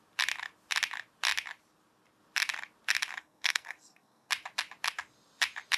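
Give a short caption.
Stabilizer test on an Akko SPR67 mechanical keyboard with KTT Macaron Yellow linear switches. The large stabilized keys, such as shift, are pressed and released one at a time, each giving a short clack and its return.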